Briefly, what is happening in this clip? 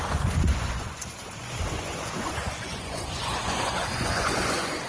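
Wind buffeting the microphone at the shore, over the steady wash of surf.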